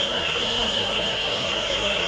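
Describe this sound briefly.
Brushless motors and propellers of a six-cell FPV quadcopter, recorded by the GoPro on board: a steady buzzing whine over a rush of air.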